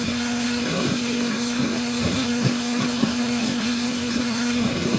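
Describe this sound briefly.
Metal lathe running steadily, turning brass hex stock as it is faced, filed and sanded.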